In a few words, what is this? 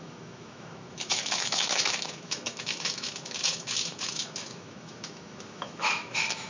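foil sachet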